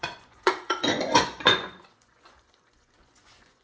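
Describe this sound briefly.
Intermittent clatter of kitchen dishes, pots and utensils being handled and set down, in scattered knocks and short bursts with quiet gaps between.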